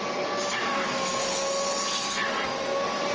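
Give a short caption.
Wet-extraction vacuum cleaner running with a steady, slightly wavering motor whine, its nozzle sucking water and dirt out of fabric car-seat upholstery.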